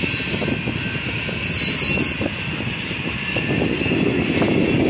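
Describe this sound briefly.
Freight train's covered hopper and tank cars rolling past: a steady rumble of steel wheels on rail, broken by many short knocks.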